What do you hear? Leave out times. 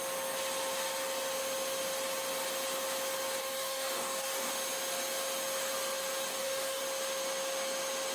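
Bandsaw motor starting and quickly running up to a steady hum while a fine blade rips a log of green timber fed on a sliding sled.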